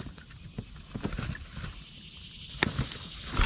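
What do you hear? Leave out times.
Light, irregular taps and knocks from handling a caught bass on a plastic measuring board aboard a kayak.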